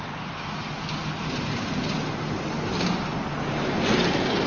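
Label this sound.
vehicle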